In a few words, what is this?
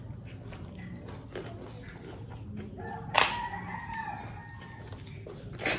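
slurping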